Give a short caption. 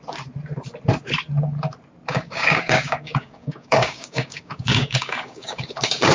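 A hobby box of hockey cards being opened by hand and its foil packs handled: a string of irregular scratchy rustles.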